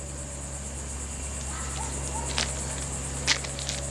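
Steady, high-pitched chorus of insects trilling, over a steady low hum. Three sharp clicks come in the second half.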